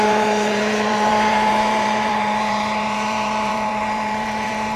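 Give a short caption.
Radio-controlled scale Robinson R22 model helicopter in flight: its motor and rotors give a steady high-pitched whine over a hum.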